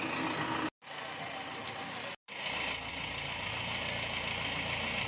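Steady low rumble of idling vehicle engines, broken twice by brief dead-silent gaps.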